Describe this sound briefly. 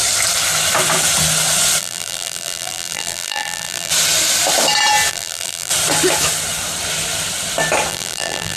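Tomato and onion masala sizzling as it fries in an aluminium pot, with a steel spoon stirring and scraping against the pot now and then.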